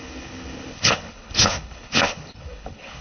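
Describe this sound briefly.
Kitchen preparation sounds.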